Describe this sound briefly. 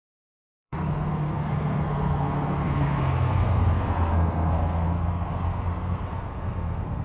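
Car traffic passing on a city street.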